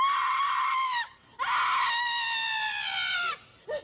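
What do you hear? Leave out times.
A woman's high-pitched wailing cry: two long cries.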